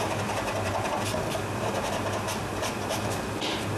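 Stiff flat paintbrush rubbing on damp watercolour paper: faint, soft scratchy strokes, a few a little sharper, as paint is re-wetted and lifted out to make a highlight.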